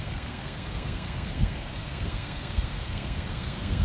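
Heavy rain pouring steadily onto a flooded street, with a low uneven rumble underneath and a couple of brief thumps.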